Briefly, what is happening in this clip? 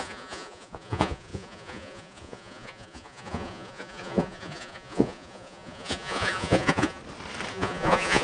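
A person clambering over collapsed floorboards and brick rubble.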